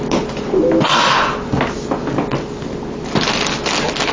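Marshmallows flicked by finger across a wooden table: a few sharp clicks and taps, with a short breathy rush of noise about a second in.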